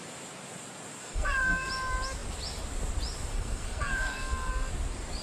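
Street cat meowing twice, two drawn-out, level-pitched meows a couple of seconds apart, with a low rumble underneath.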